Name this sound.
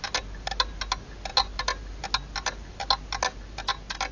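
clock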